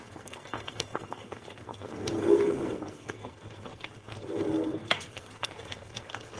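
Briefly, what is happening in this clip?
Sugar syrup simmering around a slab of bread kadayıf in an enamel tray on the stove, a steady fine bubbling crackle, with a metal spoon now and then prodding and lifting the edge of the soaked bread.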